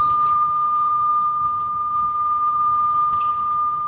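A steady, high-pitched pure tone held at one pitch, over faint room tone.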